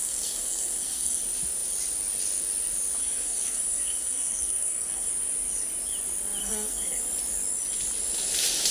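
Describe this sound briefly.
Steady high-pitched buzz of tropical forest insects.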